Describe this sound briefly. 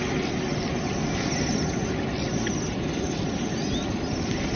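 Outdoor ambience: a steady hiss and low rumble, with faint, short high chirps from small birds scattered through it.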